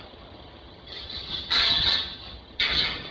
夫人村, Nangan Township - Near the sea
Sound of the waves, Housing renovation, Standing on the rocky shore